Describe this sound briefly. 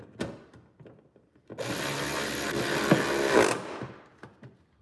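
A few light clicks and knocks of handling.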